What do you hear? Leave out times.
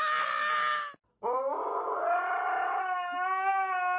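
A husky howling.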